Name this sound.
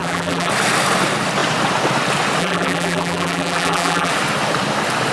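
ocean waves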